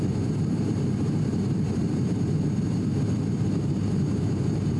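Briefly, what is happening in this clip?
Steady drone of an ATR 42-600's twin turboprop engines and propellers heard from inside the passenger cabin: a deep, even hum with a faint steady high whine over it.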